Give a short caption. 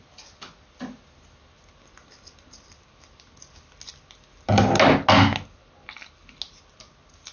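Plastic piping bag crinkling and being squeezed as it empties liquid glue and small beads into a glass bowl. There are a few louder wet bursts.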